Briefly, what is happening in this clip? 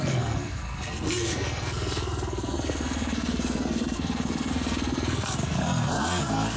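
Dirt bike engines revving and running across a string of short clips, the pitch rising and falling with the throttle, with abrupt changes where the clips cut. People's voices are heard under the engines.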